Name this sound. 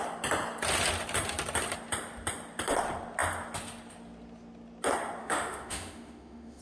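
table tennis ball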